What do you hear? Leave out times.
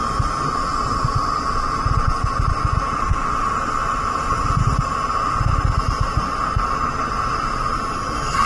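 Dental suction running with a steady hiss-like whir.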